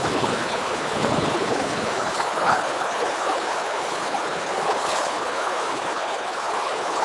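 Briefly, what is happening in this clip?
A shallow, rocky stream running steadily over stones, an even rush of water close to the microphone.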